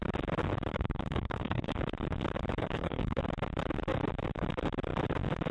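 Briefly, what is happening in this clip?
Rally car engine heard from inside the cabin while driving a stage, loud and continuous over road and tyre noise.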